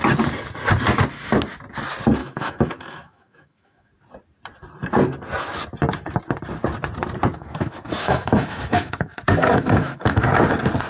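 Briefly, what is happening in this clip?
Handling noise: irregular knocks, scrapes and rubbing as the plastic top cover of a copier's scanner is worked into place and the phone is jostled.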